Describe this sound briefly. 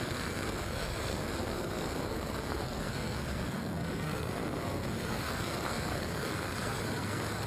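Freefall wind rushing over a skydiver's camera microphone: a steady, unbroken rush of air noise with no change through the fall.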